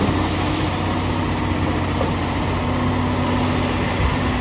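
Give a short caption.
Komatsu PC450LC hydraulic excavator's diesel engine running steadily under load.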